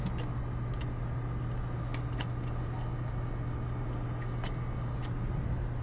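Steady low machinery hum with a faint steady whine above it, and a few light metallic clicks from pliers working at an electric motor's wire terminals.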